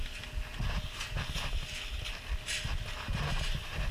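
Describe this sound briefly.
Footsteps of ski boots on packed snow, a repeated plodding thud of someone walking.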